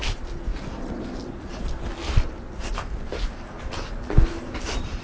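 Feet shuffling and stepping on a concrete patio during a dance move, with a few sharper thumps.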